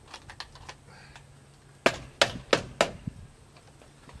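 Sharp knocks and taps: a few faint ones in the first second, then four loud knocks in quick succession about two seconds in, and a softer one just after.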